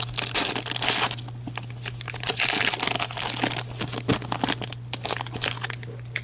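Shiny trading-card pack wrapper crinkling and tearing as a pack of hockey cards is opened by hand and the cards are pulled out. The crackling comes in uneven bursts, loudest about half a second to one and a half seconds in and again around two and a half to three seconds.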